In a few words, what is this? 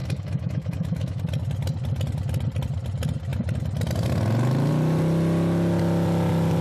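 engine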